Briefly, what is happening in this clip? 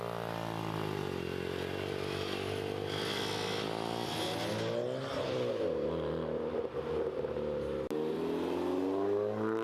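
Modified cars, among them a Nissan 350Z's V6 and Ford Fiestas, accelerating away one after another. Their engines rev up and drop back repeatedly.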